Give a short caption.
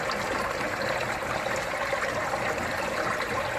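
Water pouring in thin streams and splashing steadily onto the surface of an aquaponics fish tank.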